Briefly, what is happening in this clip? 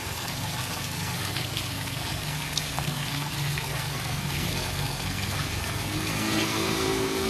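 Water draining out of a water tank, running steadily from the drain pipe and splashing onto a wet concrete floor.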